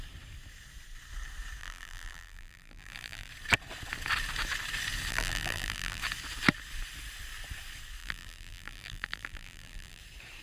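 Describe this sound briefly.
Board or ski edges scraping and hissing over hard-packed groomed snow during a run down the slope, with low wind rumble on the microphone.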